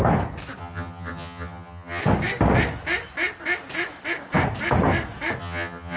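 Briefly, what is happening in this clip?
Farm animals calling.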